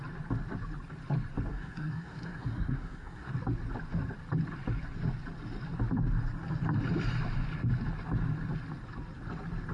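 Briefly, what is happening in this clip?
Outrigger canoe paddling: paddle blades catching and pulling through the water in repeated strokes, with water washing along the hull.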